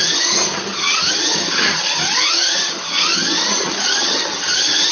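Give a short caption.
Kyosho Mini-Z Readyset radio-controlled car's electric motor and gears whining as it drives laps of a small track.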